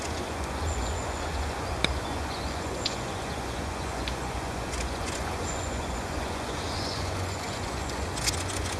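Outdoor pond ambience: a steady low rumble of background noise, with a few faint, short, high-pitched bird calls and three sharp clicks.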